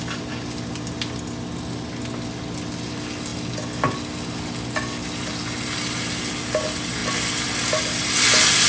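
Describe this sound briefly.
Spatula scraping toasted rice across a nonstick frying pan and into a saucepan of hot broth.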